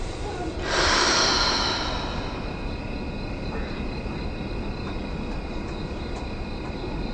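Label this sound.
breath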